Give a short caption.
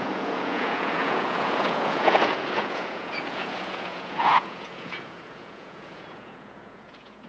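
A car driving along a street.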